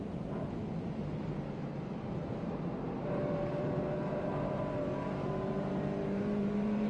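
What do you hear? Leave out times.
Subaru BRZ's flat-four boxer engine with a catless exhaust and aftermarket header, heard from inside the cabin on track. It holds high revs at full throttle.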